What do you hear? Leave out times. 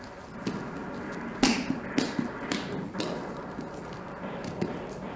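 Bare feet stamping and thudding on a stage floor in dance footwork: scattered soft taps.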